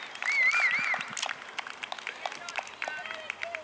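Scattered hand clapping from the touchline mixed with children's high-pitched shouts, including a short wavering high call about half a second in.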